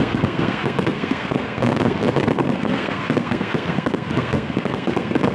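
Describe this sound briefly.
Fireworks display with separate bangs of shells bursting and quieter gaps between them.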